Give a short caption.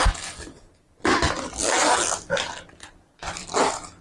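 Plastic shrink wrap being torn and peeled off a cardboard retail box, crinkling and crackling in irregular bursts with short pauses between them.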